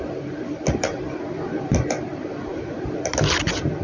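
A quiet room with a few faint, sharp clicks and a brief soft rustle about three and a half seconds in: handling noise from a Bible held close to a phone as it is read.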